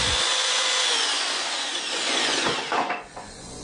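Electric jigsaw cutting through pine furniture board, finishing the cut; about a second in, the motor whine starts falling in pitch as the saw winds down, coasting to a stop by about three seconds. A few light knocks follow near the end.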